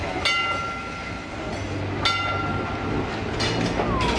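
Tram bell struck twice, nearly two seconds apart, each a clear ding that rings on for about a second, over the low rumble of a Glasgow tramcar running on street track. Near the end comes a short falling squeal.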